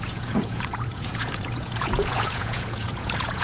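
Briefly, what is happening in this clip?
Water pouring and trickling steadily over a constant low hum.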